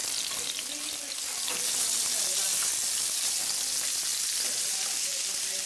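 Vegetables sizzling in a hot frying pan as they are stir-fried, a steady hiss with faint background voices.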